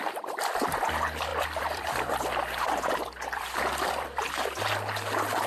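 Water trickling and splashing, as of ground and a stream swollen by heavy rain, with many small splashes close by. About half a second in, low steady tones come in underneath and shift pitch every second or so.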